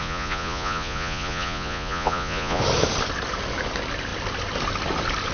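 Shallow spring-fed creek water trickling over rock, a steady even rush.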